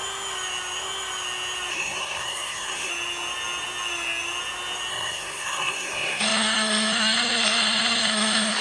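High-speed rotary tool with a small wire brush whining against a knurled brass knob that a corded drill spins. About six seconds in it cuts abruptly to the drill alone spinning the knob against micromesh abrasive paper: a lower steady hum with a sanding hiss, the motor winding down just before the end.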